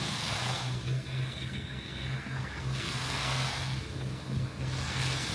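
Small waves breaking and washing up a sandy beach, the surf hiss swelling and fading every two to three seconds over a steady low hum.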